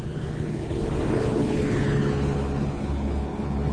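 A motorboat's engine running at a steady drone while under way, over a hiss of water.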